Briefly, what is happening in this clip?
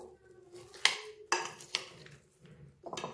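Metal spoon clinking and scraping against a bowl in irregular strokes while mixing cauliflower florets into thick batter.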